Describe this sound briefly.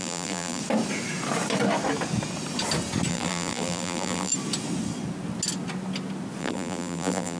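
Scattered metallic clinks, knocks and rustles of hands and a tool working at the starter in an air-cooled VW bus's rear engine bay.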